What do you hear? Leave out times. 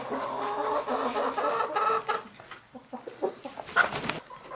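Several hens clucking as they crowd a bowl and feed, with frequent sharp taps of beaks against the bowl.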